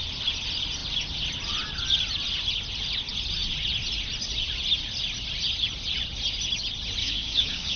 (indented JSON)
{
  "title": "Tempelhofer Feld, Berlin, Deutschland - chatty sparrows in a bush",
  "date": "2015-02-01 14:55:00",
  "description": "these sparrows could be heard from quite afar, it must have been hundreds of them.\n(SD702, AT BP4025)",
  "latitude": "52.48",
  "longitude": "13.42",
  "altitude": "53",
  "timezone": "Europe/Berlin"
}